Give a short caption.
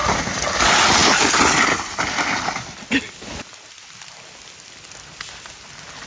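Mountain bike riding down a steep, wet, leaf-covered dirt trail.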